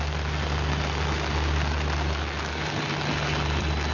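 Diesel locomotive engine running with a low, steady rumble as a passenger train rolls into the station, with rain hissing down. A faint high whine comes in near the end.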